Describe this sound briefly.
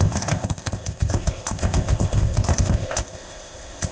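Typing on a computer keyboard in quick irregular bursts: keys clicking, with low thuds from the keystrokes.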